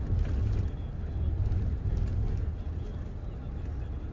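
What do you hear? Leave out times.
Interior road noise of a moving bus: a loud, steady low rumble of engine and tyres heard from inside the cabin.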